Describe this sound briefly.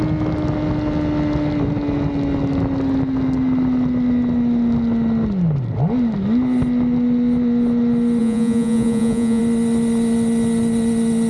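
Suzuki GSX-R600 sport bike's inline-four engine heard from the rider's seat, winding down as the bike slows, with wind noise.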